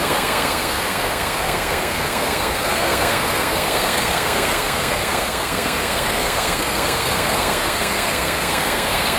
Hebin Rd., Luodong Township - Irrigation channel
Irrigation channel, Hot weather, The sound of water
Sony PCM D50+ Soundman OKM II